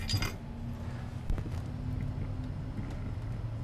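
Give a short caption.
Small clicks and rustles of a USB power meter and its charging cable being handled on a workbench.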